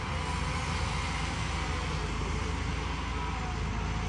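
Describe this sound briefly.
Caterpillar 320D hydraulic excavator's diesel engine running steadily as the machine swings its boom.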